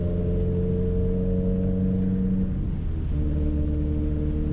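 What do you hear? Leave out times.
Subaru WRX's turbocharged flat-four through a straight-piped exhaust, heard from inside the cabin.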